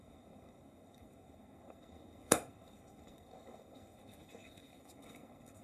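A single sharp click about two seconds in, from steel watchmaker's tweezers handling a tiny watch wheel, over faint handling noise.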